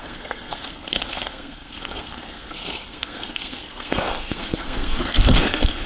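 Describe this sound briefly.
Footsteps, rustling and scraping as a hiker and a leashed dog climb over a fallen tree trunk through undergrowth.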